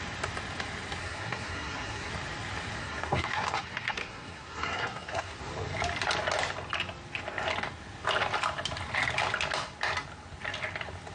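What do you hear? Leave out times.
Green-lipped mussel shells clattering and clicking against each other and the metal pan as they are tossed with a spatula, over a steady sizzle.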